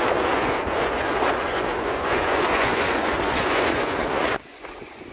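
Strong wind buffeting the microphone over waves washing and breaking onto a sandy beach. A little under four and a half seconds in, the sound drops suddenly to a much quieter, gusty wind.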